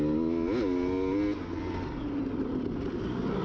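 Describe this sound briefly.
Dirt bike engine under way on a dirt trail, its pitch rising and falling as the rider works the throttle.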